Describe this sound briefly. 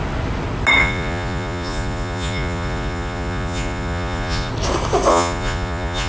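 Chopsticks clinking now and then against a ceramic rice bowl: a few sharp, briefly ringing taps.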